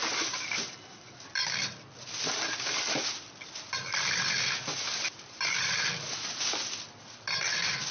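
Stainless-steel hotteok presses set down one after another on a metal griddle: several sharp metal clanks and clinks.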